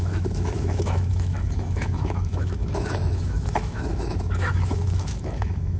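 A Siberian husky making dog noises over a steady low hum, with short scattered clicks.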